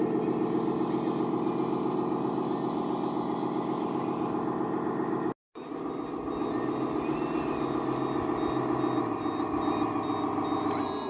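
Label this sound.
dump truck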